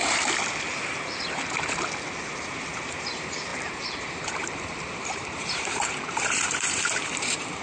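A hooked rohu splashing and thrashing at the water's surface as it is pulled in, followed by gentle water sounds. About six to seven seconds in, a few sharp clatters as the fish is hauled onto the gravel shore.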